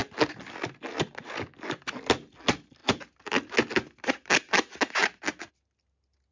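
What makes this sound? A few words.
slime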